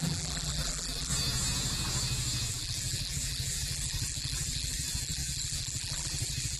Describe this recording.
Cicadas cry, Binaural recordings, Sony PCM D100+ Soundman OKM II